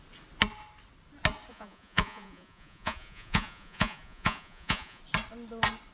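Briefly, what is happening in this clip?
Machete chopping into a length of green bamboo on a log, cutting the touch hole of a bamboo cannon.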